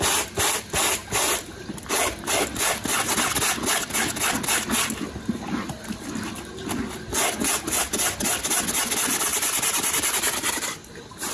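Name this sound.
scrub brush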